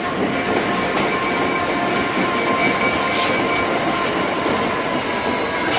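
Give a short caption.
Freight train wagons rolling past with a steady rumble.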